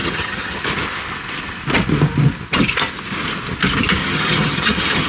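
A series of sharp knocks and clatters as the towed plastic sled is handled, the loudest about two and a half seconds in, over a steady hiss.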